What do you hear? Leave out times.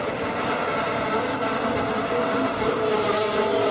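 A car-carrying train loaded with cars rolls past, its wheels and wagons running noisily over the rails.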